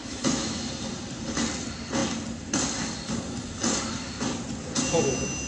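A series of heavy, echoing thuds from a film trailer's soundtrack, about six of them, unevenly spaced.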